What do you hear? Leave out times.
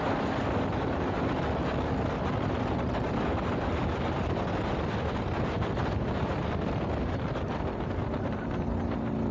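Can-Am XMR ATV's engine running hard under steady throttle while the quad slides and spins on loose gravel, over a constant hiss of tyres throwing gravel and dust.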